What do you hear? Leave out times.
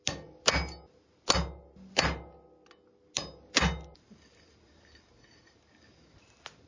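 Six sharp metal-on-metal taps with a short ring, some in quick pairs, as a metal part of a crimp press is knocked into place during reassembly. Later there is faint scraping and a few light clicks from the parts being handled.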